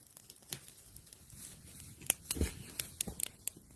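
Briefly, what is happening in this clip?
Small wood campfire crackling and snapping irregularly as it is poked and tended with a stick, with twigs and dry leaves rustling.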